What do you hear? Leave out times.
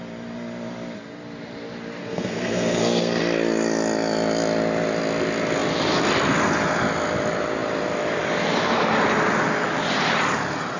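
Road traffic passing close by.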